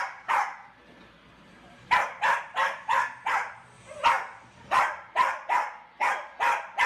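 Small dog barking sharply and repeatedly at a Roomba robot vacuum: three quick barks, a short pause, then a fast string of about a dozen more yaps.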